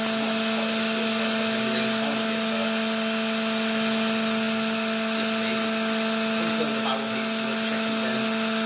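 1998 Boy 22 D injection moulding machine running with its hydraulic oil-warming circuit on: a steady machine hum with a few fixed tones that does not change.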